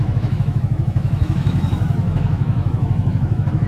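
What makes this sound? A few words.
motorcycle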